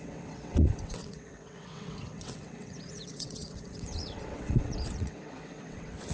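Outdoor pasture background with faint small bird chirps and two dull low thumps, the louder about a second in and a smaller one about four seconds in.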